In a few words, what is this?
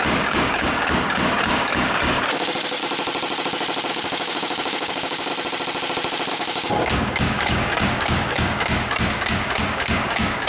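power hammer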